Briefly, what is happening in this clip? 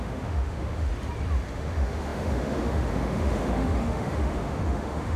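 Wind rushing over and buffeting the microphone: a steady hiss with irregular low rumbling gusts.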